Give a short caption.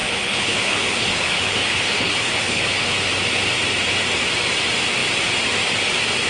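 Delta table saw and its shop-vacuum dust collector running steadily with the blade spinning free, no wood being cut.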